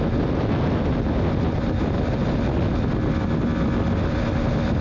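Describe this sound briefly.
Onboard sound of a TVS Apache RTR 160 4V's single-cylinder engine running at high speed, about 126 km/h, under heavy wind rush.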